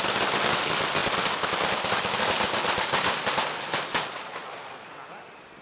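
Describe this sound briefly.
A row of ground fireworks going off.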